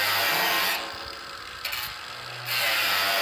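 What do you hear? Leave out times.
Cordless angle grinder working against the steel lid of a metal drum.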